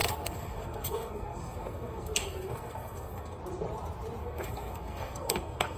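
A few sharp clicks and taps from a small container being handled, over a low steady hum and a faint murmur.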